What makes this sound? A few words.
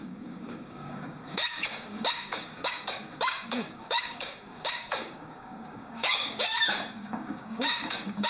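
squeaky toy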